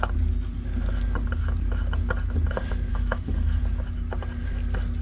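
Irregular light clicks and ticks of a new spin-on oil filter being turned by gloved hand onto a Westerbeke diesel generator's filter mount, with a sharper click near the end. A steady low hum runs underneath.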